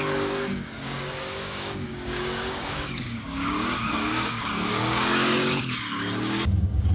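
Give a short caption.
Pickup truck doing a burnout: its engine revs up and down several times while the rear tires spin and squeal on the pavement.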